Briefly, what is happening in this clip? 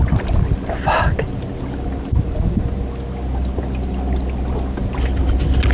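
Low, steady hum of the small aluminium fishing boat's motor pushing it slowly along, with wind on the microphone.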